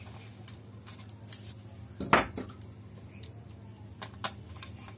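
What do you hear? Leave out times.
Small scattered clicks and taps of a screwdriver and wires being worked at a plastic switchboard's screw terminals while a phase wire is connected to the switches.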